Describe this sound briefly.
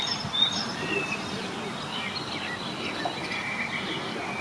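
Songbirds singing and chirping over a faint steady outdoor background noise, with short runs of quick repeated high notes coming back several times.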